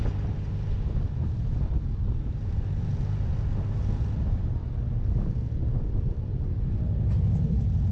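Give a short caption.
Motorcycle engine running on the move, its pitch rising and falling in places as it speeds up and slows, under heavy wind rumble on the microphone.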